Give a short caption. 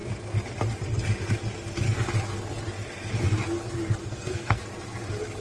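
Wooden spoon stirring yoghurt into spinach-and-potato curry in a clay pot, with uneven wet scraping and two light knocks of the spoon, over a steady low hum.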